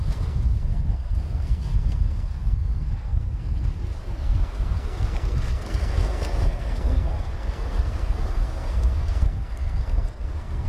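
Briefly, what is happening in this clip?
Wind buffeting the microphone in a steady, gusting rumble, over sea waves washing against the rocks below.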